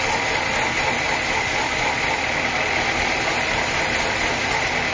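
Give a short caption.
Bandsaw mill running steadily, its blade cutting lengthwise through a dense acacia wood block, with a constant high whine over the machine's drone.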